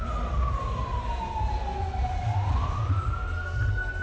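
A siren wailing slowly: one tone sinks over about two and a half seconds, climbs back up and starts to sink again. Beneath it is a heavy, uneven low rumble.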